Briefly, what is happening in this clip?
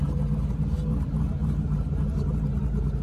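Twin-turbocharged LS3 V8 in a first-generation Pontiac Firebird idling steadily, with a deep, even exhaust note.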